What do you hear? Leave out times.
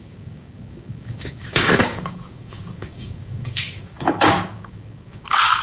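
Hard plastic toy cases and a makeup palette handled and opened by hand: irregular clicks, snaps and taps of plastic, with short stretches of rustling between.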